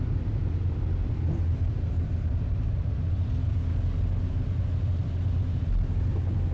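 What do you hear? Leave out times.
Excavator's diesel engine running loud and steady with a deep, constant hum, heard from inside the operator's cab while the machine pushes ore with its bucket.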